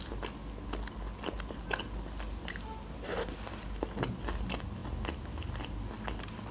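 Close-miked chewing of a mouthful of Caesar salad: irregular crisp crunches and mouth sounds, with one sharper crunch about two and a half seconds in.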